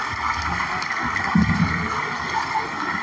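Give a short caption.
Audience applause: many people clapping steadily.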